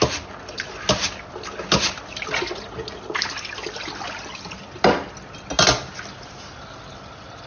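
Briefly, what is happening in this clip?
Tap water running over kintoki beans in a stainless steel mesh strainer in a sink as they are rinsed and stirred by hand.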